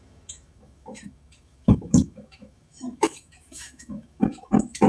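Plastic cups of packaged drinking water being handled in a cardboard carton: irregular crinkles and light knocks of plastic and cardboard, starting about one and a half seconds in.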